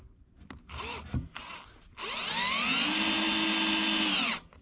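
A few light handling clicks, then a Festool cordless drill spins up with a rising whine, runs steadily for about two and a half seconds boring a small pilot hole for a hinge screw through the hinge jig's guide hole into the wooden door, and winds down. It starts again briefly near the end.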